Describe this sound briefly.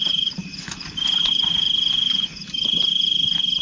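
A cricket trilling.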